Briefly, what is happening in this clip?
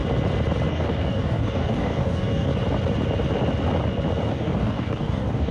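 A Dominar 400's single-cylinder engine running steadily at highway cruising speed, about 145 km/h, under heavy wind rush on the microphone.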